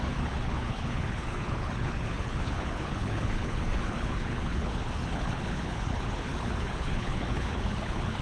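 Wind rumbling and buffeting on the microphone over a steady outdoor rushing noise.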